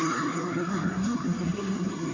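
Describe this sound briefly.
Gas forge burner running steadily with a low rushing noise.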